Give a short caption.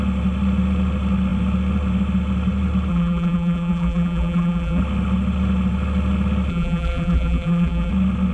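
Engine idling steadily at a constant pitch close to the microphone.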